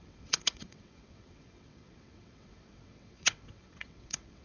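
Sharp plastic clicks from a lip gloss tube and its cap-and-wand being handled: three quick clicks about half a second in, then three more, the first of them the loudest, between three and a half and four and a half seconds in.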